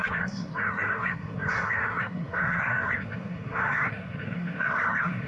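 Common quail giving a run of short rasping calls, about one a second, as used for luring quail when hunting.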